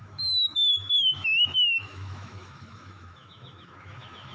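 Oriental magpie-robin singing: one loud, wavering whistle that slides down in pitch over about a second and a half, broken by a few sharp clicks. Faint rapid chirps follow near the end.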